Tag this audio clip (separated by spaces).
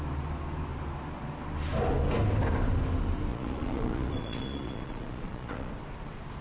Cargo Lift Ambience Elevator